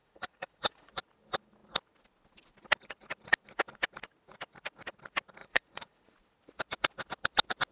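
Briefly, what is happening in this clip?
Painted wooden balls clacking against one another and against a wooden bowl and wooden cups: a dense, irregular run of small sharp clicks with brief pauses.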